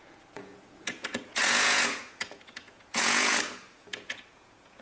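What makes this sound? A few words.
cordless drill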